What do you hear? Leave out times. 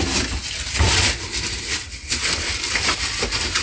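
Handling noises: plastic and cloth rustling and crinkling, with scattered knocks as household items are picked up and set down by a plastic washing basin.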